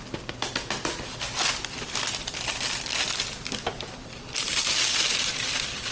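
Plastic cake-mix bag crinkling and rustling as dry cake mix is shaken out of it into a ceramic mixing bowl. A few sharp clicks come about half a second in, and the longest, loudest stretch of rustling comes about four and a half seconds in.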